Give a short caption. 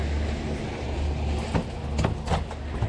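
Suzuki 300 V6 four-stroke outboard running steadily under the rush of water churning in the wake.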